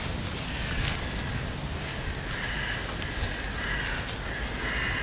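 Short bird calls repeating about once or twice a second over a steady rushing outdoor noise with a low rumble.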